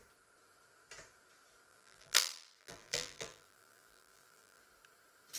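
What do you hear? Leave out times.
Scattered short knocks and clatters of handling on a wooden cutting board: a serrated bread knife cutting a bread roll and being set down, and objects being moved about on the counter.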